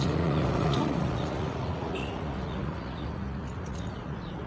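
Low, steady engine-like rumble of a motor running, a little louder in the first second or so and then easing, with faint scattered clicks as crab shell is pulled apart by hand.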